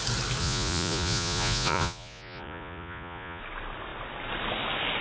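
Peaches sizzling in a hot pan, then a sudden loud burst about one and a half seconds in as the liquor flares up for the flambé. After it comes a quieter, duller hiss of the pan and flames.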